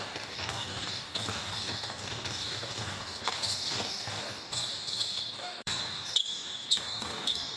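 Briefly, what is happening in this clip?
Basketballs bouncing on a hardwood court in a large hall, with indistinct voices.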